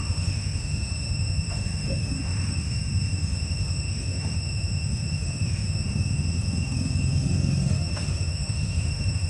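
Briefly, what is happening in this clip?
Steady high-pitched insect drone: several thin whining tones held without a break over a low rumble.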